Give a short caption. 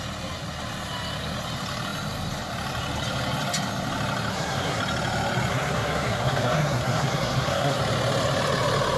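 Sanman 6000 tractor's diesel engine running steadily.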